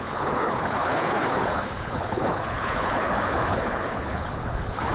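Ocean surf washing onto the shore, swelling about a second in and then easing, with wind on the microphone.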